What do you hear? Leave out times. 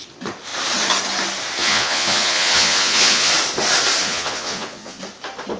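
Cardboard diaper box pushed across a hardwood floor, sliding with a rough scraping rush.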